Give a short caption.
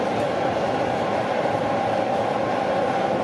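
A Bombardier T1 subway car running at speed, heard from inside the cabin: steady wheel-on-rail running noise with a constant hum, unchanging in level.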